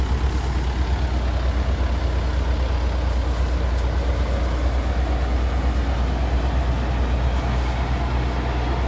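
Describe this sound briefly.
Mahindra Yuvo 585 DI tractor's diesel engine running steadily, driving a peanut thresher that is being fed with peanut plants.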